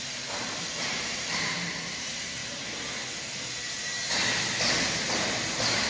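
Factory hall ambience: a steady hiss, growing louder about four seconds in.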